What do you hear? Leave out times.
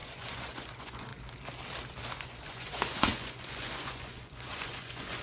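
Plastic mailer bag crinkling and rustling as it is handled and pulled open.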